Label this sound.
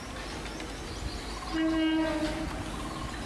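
train horn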